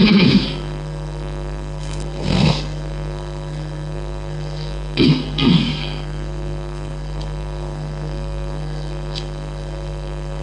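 Steady electrical mains hum picked up through the microphone and sound system, with a few brief sounds from a man's voice near the start, about two and a half seconds in, and again around four and a half to five and a half seconds in.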